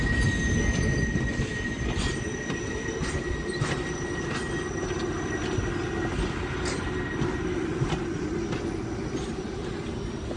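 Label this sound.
train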